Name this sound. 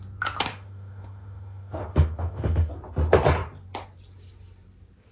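hand rubbing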